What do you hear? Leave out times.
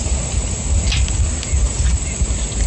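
Wind rumbling on the microphone, with a few light, sharp wooden clicks and knocks as chunks of dry punk wood are picked up and set on a tin-can hobo stove.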